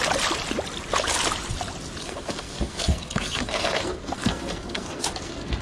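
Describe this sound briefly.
Water splashing and pouring off a landing net as a hooked red snapper is scooped out of the river and lifted over the side of a wooden boat.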